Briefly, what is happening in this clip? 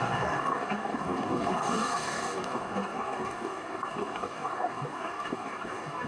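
Underwater ambience picked up by a diver's camera: a continuous hiss and fine crackle of the water with low bubbling surges.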